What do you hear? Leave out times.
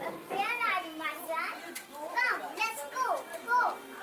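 Young children's high-pitched voices talking, with no clear words.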